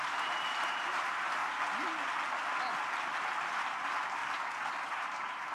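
Audience applauding in a hall, a steady clapping that eases slightly near the end.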